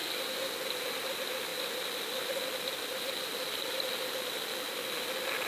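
Boat engine idling steadily, a constant hum with a thin high whine over it.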